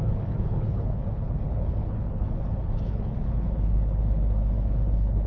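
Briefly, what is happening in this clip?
Scania P410 truck's diesel engine running steadily as the truck drives along, with tyre and road noise.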